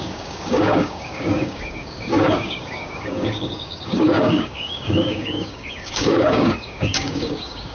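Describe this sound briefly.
Birds chirping in outdoor ambience.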